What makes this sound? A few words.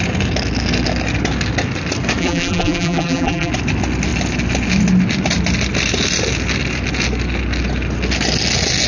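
scooter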